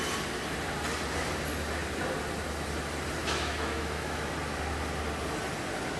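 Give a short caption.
Steady running noise of a tray-sealing packaging line: a Multivac T600 tray sealer and its plastic modular belt conveyor, with a constant low hum underneath and a couple of faint clicks.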